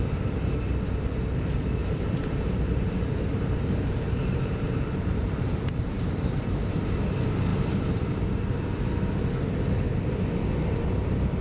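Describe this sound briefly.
Steady running noise of an Electrostar electric multiple unit travelling at speed, heard from inside the carriage.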